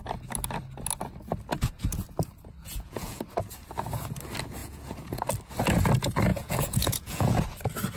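Irregular clicks, taps and scrapes of a ratchet and socket working the screws of a plastic blower-motor housing, growing busier and louder near the end.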